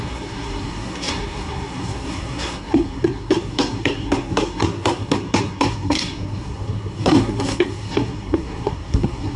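Metal tool tapping a piston down through its rings into the cylinder liner of a Hyundai Verna engine block: a quick run of light taps, about five a second, then one louder knock and slower taps about two a second near the end.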